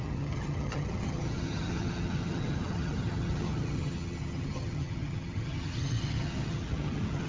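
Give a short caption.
Road traffic noise.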